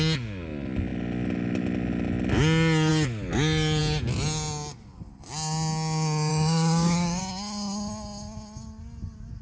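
Small two-stroke petrol engine of a Rovan Baja 5B 1/5-scale RC buggy, revving up and falling back several times in short bursts, then held at high revs for about three seconds and growing fainter near the end.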